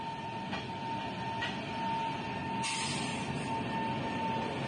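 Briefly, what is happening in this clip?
A freight train hauled by twin WAG9 HC three-phase electric locomotives approaches and passes close by.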